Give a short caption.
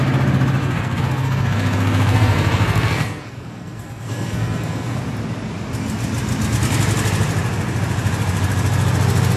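A vehicle engine running steadily.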